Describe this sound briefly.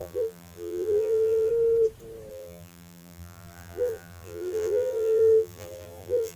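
Puter pelung, a white ringneck dove bred for its long voice, giving a series of about five long, drawn-out coos.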